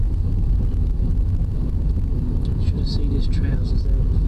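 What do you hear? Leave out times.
Steady low rumble of a moving car heard from inside the cabin: engine and tyre road noise.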